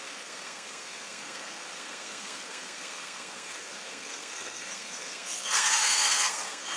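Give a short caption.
Homemade RC tractor's electric drive motors and gearbox whirring like a small drill as it is driven across a wooden floor.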